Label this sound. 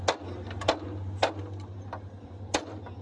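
gas torch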